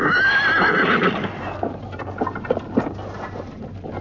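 A horse whinnies in one long wavering call lasting over a second, then hooves clop in scattered, uneven steps.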